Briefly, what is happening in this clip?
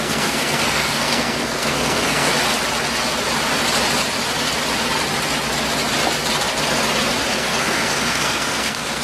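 Steady engine noise of a concrete pump truck running during the pour.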